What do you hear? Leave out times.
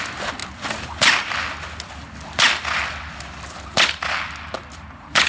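A series of loud, sharp cracks. About a dozen come at irregular spacing.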